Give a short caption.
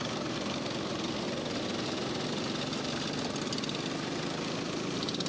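Go-kart engine running hard, heard from onboard the kart.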